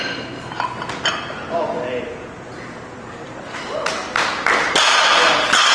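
Steel barbell and iron plates clinking and ringing as a loaded bar is lifted in a snatch. Sharp metallic clanks come about four seconds in, followed by a louder ringing rattle near the end.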